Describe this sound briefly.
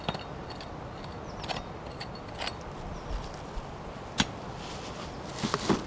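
Hands and a scoop scraping and scooping dry dirt and gravel in a small dug hole.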